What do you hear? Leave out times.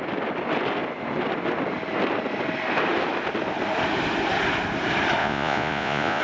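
The twin jet engines of a Delta Boeing 767 running at takeoff power during its takeoff roll.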